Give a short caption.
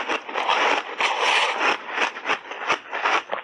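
Close-miked crunching and chewing of ice coated in passionfruit pulp: dense, rapid crackles and crunches with no let-up.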